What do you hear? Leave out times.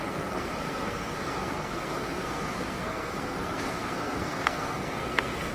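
Steady gallery room tone.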